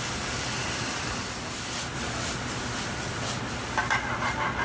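Food sizzling in a hot stainless sauté pan on a gas burner; the sizzle starts suddenly and goes on steadily. Near the end, a spoon clinks and scrapes against the pan several times as the food is stirred.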